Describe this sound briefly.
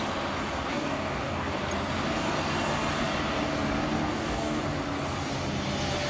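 Hitachi Zaxis 350 excavator's diesel engine and hydraulics working under load as it digs and swings, with a whine that rises and falls.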